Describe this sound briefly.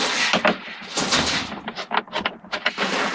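Hand screwdriver backing mounting screws out of the back of a flat-screen TV: a series of short scraping sounds and clicks with each turn.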